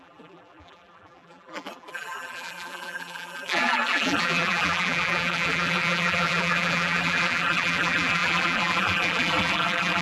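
1999 Dodge Ram's Cummins 5.9 L inline-six turbodiesel being started. A few clicks and a softer steady whir come about one and a half seconds in, then the engine fires about three and a half seconds in and settles into a steady idle.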